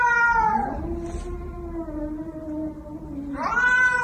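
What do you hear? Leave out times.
A cat meowing: two long, drawn-out meows, the first starting high and sliding down.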